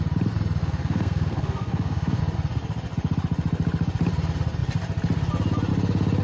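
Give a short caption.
Royal Enfield Classic 350's single-cylinder engine running through an aftermarket exhaust, heard from the saddle on the move. The note is deep and steady, dipping briefly several times.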